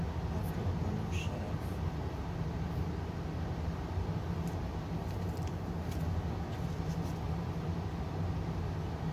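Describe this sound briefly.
Payne gas furnace running: a steady low rumble from the burners and blower, with a few faint clicks.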